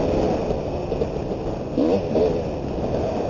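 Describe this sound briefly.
Dirt bike engine being ridden hard, revving up and dropping back over and over as the throttle is worked.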